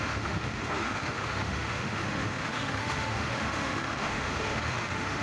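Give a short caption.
Vintage tractor engine running steadily under load as it pulls a plough.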